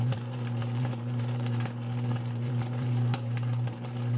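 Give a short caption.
High-voltage electrical arc burning on a utility pole's insulators.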